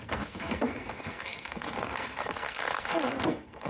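Cardboard and plastic packaging of a toy box being handled and pried at to get it open: irregular crinkling and rustling with scattered clicks.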